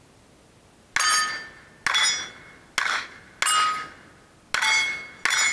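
Six pistol shots from a Browning Buck Mark .22 LR, fired steadily over about four seconds at steel targets. Each shot is followed by a brief metallic ring as a steel plate is hit, the ring pitched differently from plate to plate.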